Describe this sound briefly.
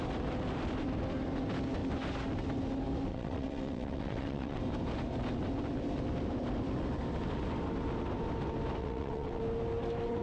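Engine running at high, slowly wavering revs, under heavy wind rush on the microphone, as from a vehicle travelling fast.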